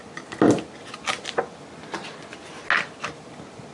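Small hard objects handled on a glass craft mat: a plastic glue bottle and paper knocking and tapping against the glass. There are a few sharp knocks, the loudest about half a second in and another just before three seconds, with softer taps between.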